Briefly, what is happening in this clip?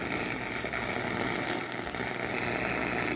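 Wire-feed (MIG-style) welder arc burning continuously as a bead is laid, a loud, steady crackle without a break.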